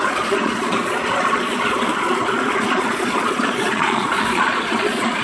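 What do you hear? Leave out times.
Floodwater rushing steadily into a roadside storm drain that has been clogged with debris, a continuous gushing flow.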